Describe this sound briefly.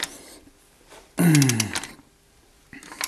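Ratchet wrench clicking in two quick runs as the nut on a GeoLock foundation wall anchor is tightened.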